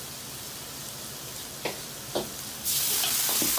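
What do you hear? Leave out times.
Food sizzling hard in a hot iron wok over a high gas flame as it is stir-fried and tossed, with loud bursts of hissing that come and go. Metal clinks and knocks of the ladle and wok run through it over a steady low hum.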